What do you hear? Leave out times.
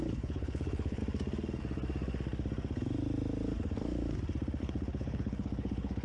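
Off-road dirt bike engine on slow, technical rocky trail, its revs rising and falling over and over as the throttle is worked, with scattered knocks and clatter from rock contact.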